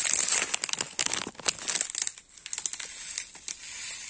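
Plastic packets of diamond-painting crystals crinkling as they are handled, densest in the first two seconds, then thinning to scattered crackles.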